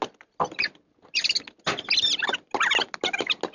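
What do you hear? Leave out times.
Basketball game on a concrete driveway: a quick run of short high squeaks and sharp knocks from the players' shoes and the ball, with brief gaps between flurries.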